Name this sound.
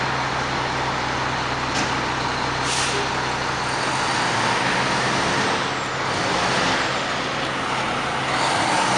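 fire truck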